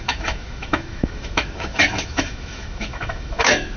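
Scattered light clicks and taps of hands and tools working at the flange joint of a tubewell's PVC delivery pipe, with a louder clatter near the end.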